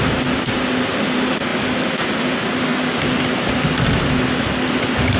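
A few light clicks and taps from a hand tool working at the end bearing of a copier drum unit, over a steady background hiss.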